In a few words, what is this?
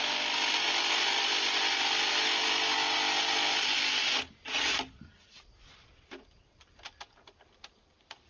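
jigsaw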